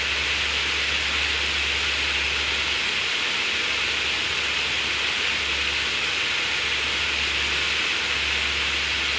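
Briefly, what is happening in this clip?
Steady background hiss, with a low hum underneath that cuts out briefly now and then.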